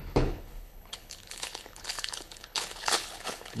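Foil wrapper of a 2017 Panini XR football card pack crinkling as it is handled and pulled open by hand: a rapid, irregular run of crackles.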